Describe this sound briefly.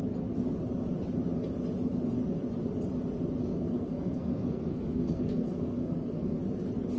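Ball-peen hammer striking a railroad spike held in tongs on an anvil.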